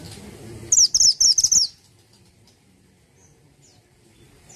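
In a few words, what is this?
minivet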